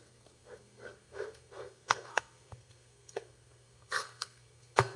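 Handling noises from a homemade hairspray-fuelled BB gun being readied to fire: a few scattered clicks and knocks, a brief hiss about four seconds in, and a sharp click near the end, over a steady low hum.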